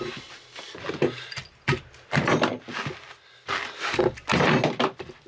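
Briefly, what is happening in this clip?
Hand hammer tacker slammed repeatedly onto a carpet-covered wooden pad on a workbench to drive staples: a long irregular run of sharp thunks.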